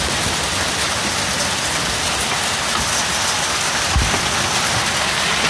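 Hailstorm: hail and rain pelting the lawn and deck with a steady hiss.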